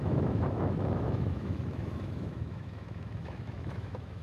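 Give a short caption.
A vehicle travelling along a road, with wind buffeting the microphone.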